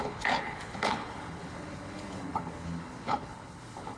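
A few sharp metal knocks and clicks as a camshaft is handled and set down into the bearing journals of an aluminium cylinder head, the loudest about half a second in and another about a second in.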